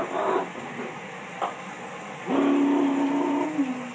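Newborn baby crying: short fussy sounds at first, then one long, steady wail about two and a half seconds in that drops off just before the end.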